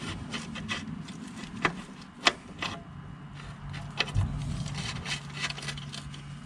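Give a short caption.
Small metallic clicks and light scraping as the threaded rod end and nuts of a shift cable are handled and adjusted on a Polaris RZR transmission's shift lever.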